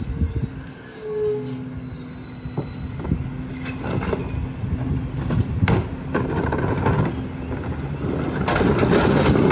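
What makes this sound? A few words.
garbage truck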